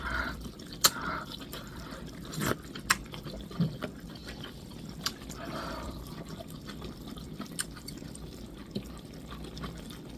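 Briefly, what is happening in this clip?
Close-up eating sounds of a person having seaweed soup: wet slurping and chewing of seaweed off a wooden spoon, with many short, sharp mouth clicks and smacks.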